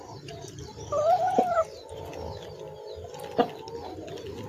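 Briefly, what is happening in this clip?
Domestic hens feeding.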